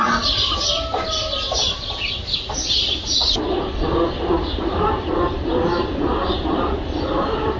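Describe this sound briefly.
Many small birds chirping constantly.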